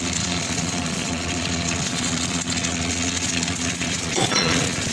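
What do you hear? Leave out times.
Liquid sizzling and bubbling in a hot black iron pan as it is poured in and stirred with a spatula, with a few knocks of the spatula against the pan.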